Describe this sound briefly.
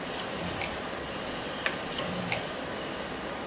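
A wire whisk tapping against the sides of a plastic mixing bowl: about six light, irregular clicks, over a steady faint hiss.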